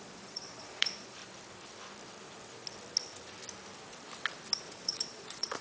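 Beagle puppy's toenails clicking irregularly on a tile floor, faint and scattered, with a louder rustle near the end.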